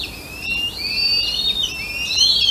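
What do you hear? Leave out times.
Two red kite chicks calling for food.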